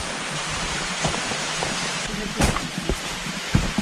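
Footsteps on a dry-leaf-covered dirt forest trail: a handful of irregular steps, the sharpest a little before three seconds in and near the end, over a steady background hiss.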